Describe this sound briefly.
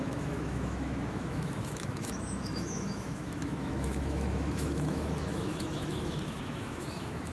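Small songbirds chirping and singing in short repeated phrases over a steady low rumble of city traffic.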